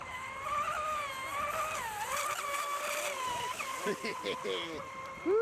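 Electric RC mono hull boat running fast across the water, its motor and propeller giving a steady high whine that wavers in pitch and dips briefly midway. Near the end a sudden, much louder held tone comes in, falling slowly in pitch.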